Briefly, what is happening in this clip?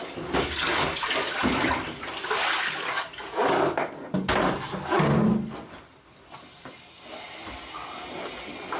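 Pigment wash water sloshing and splashing in a plastic darkroom tray as it is handled and tipped.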